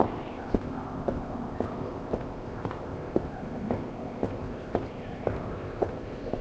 Innere Stadt, Graz, Austria - green boots, walking, listening walls